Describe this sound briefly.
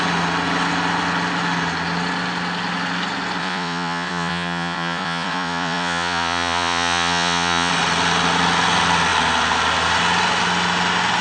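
Kubota M6040 tractor's four-cylinder diesel engine running steadily while pulling a rotary tiller through the soil.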